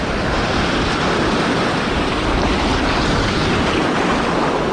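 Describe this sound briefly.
Small waves washing in over shallow rocks and seaweed.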